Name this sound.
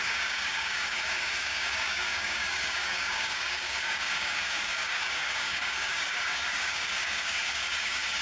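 train horn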